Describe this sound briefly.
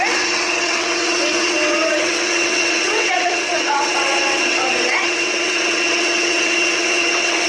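Electric hand mixer on its stand bowl running steadily at one constant pitch, beating the Milo ice-cream mixture.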